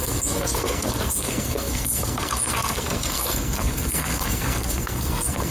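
Squirrel monkeys scrabbling about on a food tray and on the person holding it: a patter of small clicks and rustles, with scattered brief, very high-pitched peeps.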